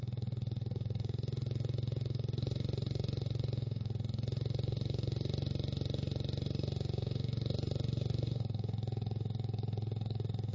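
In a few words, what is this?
motorcycle engine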